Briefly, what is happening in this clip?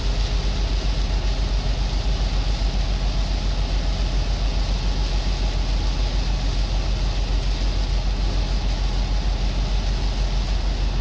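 Semi truck under way.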